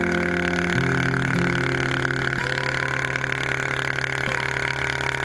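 13 hp longtail boat motor running steadily at speed, under way. Its pitch settles about half a second in and then holds level.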